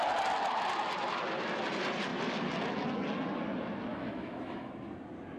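Two Panavia Tornado jets, each with twin RB199 turbofans, flying past. The jet noise crackles at first, then falls in pitch and fades as they move away.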